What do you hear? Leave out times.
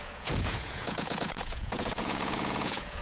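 Live-fire gunfire: a few separate shots.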